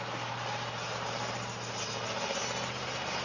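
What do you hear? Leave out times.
Pickup truck engine held at high revs while its rear tyres spin and squeal on the pavement in a burnout, doing donuts. The engine note stays steady with small dips in pitch, under a continuous hiss of tyre noise.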